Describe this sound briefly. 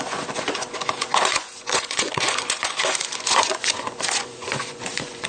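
Foil trading-card pack wrapper crinkling and tearing as it is ripped open by hand: a dense run of sharp crackles.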